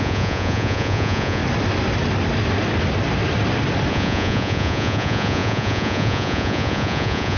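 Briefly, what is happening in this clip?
Freight train of rail tank wagons rolling past close by, a steady rumble of wheels on rail.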